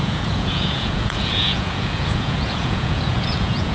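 A single light click of a putter striking a golf ball, about a second in, over a steady low rumble.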